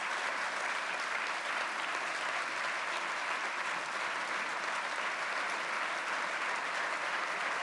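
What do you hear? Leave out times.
Large audience applauding.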